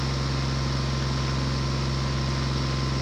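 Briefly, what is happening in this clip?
Tractor engine running, its pitch shifting in steps.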